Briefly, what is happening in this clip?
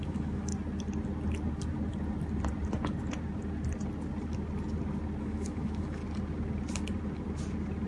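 Cats licking a lickable purée treat from a squeeze tube: faint, irregular wet clicks and smacks of tongue and mouth, growing busier in the later part, over a steady low hum.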